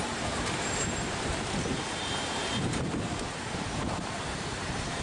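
Steady road traffic noise from the street below, mixed with a fluctuating low wind rumble on the microphone.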